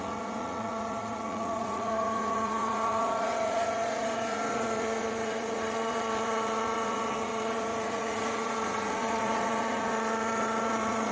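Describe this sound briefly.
Hydraulic power unit of a Demak metal scrap baling press running: its electric motor and pump give a steady hum of several held tones.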